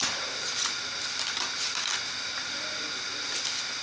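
Baseball trading cards being handled and flipped through by hand: a sharp click about a third of half a second in, a few softer clicks over the next two seconds, and a short swish near the end, over a steady faint hiss.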